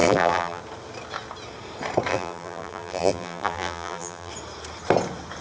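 Interlocking bricks being set one on top of another. A short scrape at the start, then several separate knocks of brick on brick, the sharpest about four and a half seconds in.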